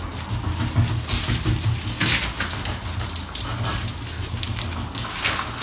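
A Maine Coon kitten and a ferret scampering and tussling on an artificial-grass mat: irregular patter and scuffs of paws and claws, with a few brief scratchy swishes, over a low steady hum.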